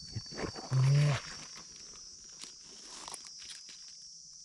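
A steady high-pitched chorus of forest insects, with scattered crunching and rustling in dry leaf litter. A short, loud vocal sound from a person comes about a second in.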